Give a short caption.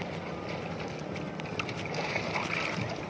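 Wet nylon gill net with caught fish being pulled hand over hand into a small wooden boat: wet rustling and scattered small clicks over a steady low rumble.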